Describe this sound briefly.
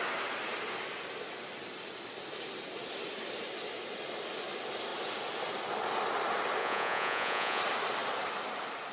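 Ocean surf breaking on a beach.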